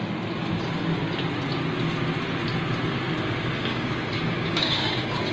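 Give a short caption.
Sliced onions sizzling in hot oil in a wok, stirred with a metal spatula.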